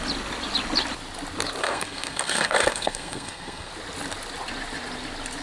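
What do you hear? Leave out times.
Birds chirping over the steady rush of a river.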